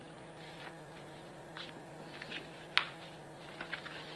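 Steady low hum of room tone, with faint scattered paper rustles and one sharp click about three seconds in.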